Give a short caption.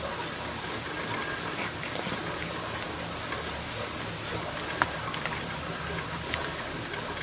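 Kitten grooming itself, faintly licking its paw and fur, with many small irregular clicks and ticks.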